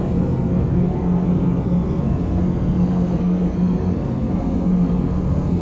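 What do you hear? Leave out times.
Steady low drone of a container ship's engines and machinery, an even hum with a constant rush of noise over it.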